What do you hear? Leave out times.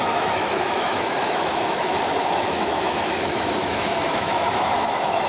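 Škoda class 163 electric locomotive passing close at speed.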